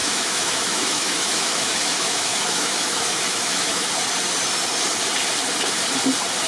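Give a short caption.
Steady rush of falling and running water from a waterfall and rocky creek.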